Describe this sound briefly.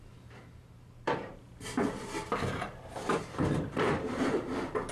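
Sheet-metal fluorescent light fixture being slid and knocked about on a plywood workbench.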